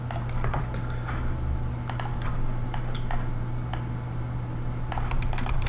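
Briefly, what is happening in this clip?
Computer keyboard and mouse clicks, scattered and irregular, some in quick little clusters, over a steady low hum.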